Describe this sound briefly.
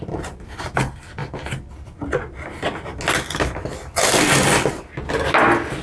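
A knife slicing through packing tape and scraping along a cardboard shipping box, in a series of rasping strokes.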